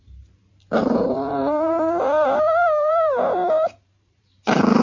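Small black-and-tan Chihuahua-type dog vocalising: a drawn-out whine that rises and falls in pitch for about three seconds, then after a short pause a rougher growl near the end.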